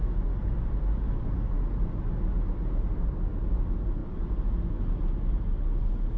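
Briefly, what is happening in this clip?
Car driving in city traffic: steady low road and engine noise.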